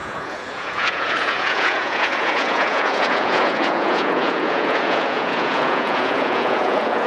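Jet noise from a formation of Aermacchi MB-339 PAN jet trainers, each with a single Rolls-Royce Viper turbojet, passing overhead. The rushing sound swells about half a second in and then holds steady and loud.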